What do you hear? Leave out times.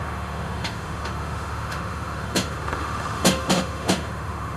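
A steady low outdoor rumble, with a scattering of sharp clicks and knocks.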